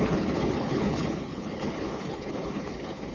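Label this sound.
rain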